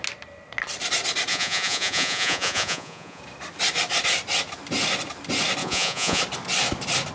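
A wooden spindle being sanded by hand, in quick back-and-forth rubbing strokes. The strokes pause briefly about two and a half seconds in, then resume less evenly. Two small clicks come just before the rubbing starts.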